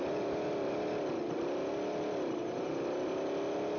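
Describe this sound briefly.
Simulated engine note from an Associated ESS-One sound unit on a Tamiya Lunch Box RC truck, heard on board and following the throttle. It holds steady for stretches and revs up and down several times.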